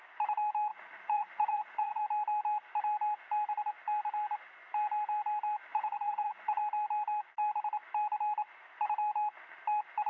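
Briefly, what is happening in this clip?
Morse code beeping: a single high tone keyed on and off in short and long beeps, sounding thin as if heard over a radio.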